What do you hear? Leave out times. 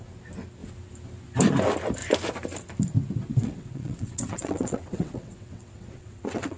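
A dog scrambling and scuffling across carpet and floor in several irregular bursts, with light metallic jingling, typical of its collar tags as it dashes about.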